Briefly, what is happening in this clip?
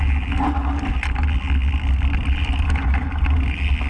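Steady deep rumble of wind and rolling noise on a bike-mounted GoPro as a Cannondale Scalpel mountain bike runs along a dirt trail, with tyre noise and now and then a sharp knock or rattle from the bike over bumps.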